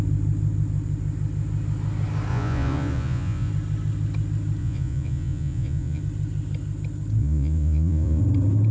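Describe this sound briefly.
2020 Ford Mustang GT's 5.0-litre V8 through a straight-piped MBRP cat-back exhaust, idling with an even pulse.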